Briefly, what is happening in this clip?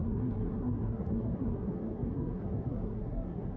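Steady road noise of a car driving at highway speed: tyre and wind noise with engine hum, mostly low-pitched and unbroken.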